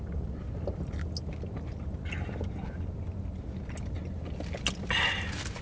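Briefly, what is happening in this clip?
People sipping hot coffee from paper cups, with small scattered mouth sounds and faint clicks over a low steady hum.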